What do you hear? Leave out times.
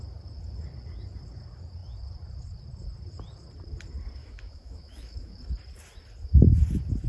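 Meadow insects chirring steadily and high-pitched, over a low uneven rumble.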